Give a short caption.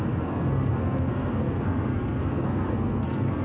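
Steady low rumble and hiss of a car heard from inside its cabin.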